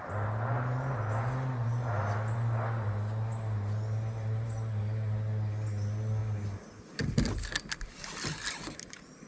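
A small engine running steadily at a constant pitch, cutting out abruptly about six and a half seconds in. A few sharp clicks and knocks follow.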